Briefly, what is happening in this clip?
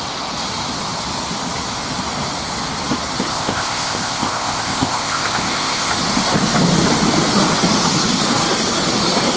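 Small steam tank locomotive hauling a freight train, growing steadily louder as it approaches and runs past close by, with a few sharp knocks.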